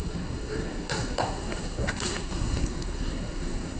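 Indoor hall ambience with a steady low rumble, broken by three short sharp clicks between about one and two and a quarter seconds in.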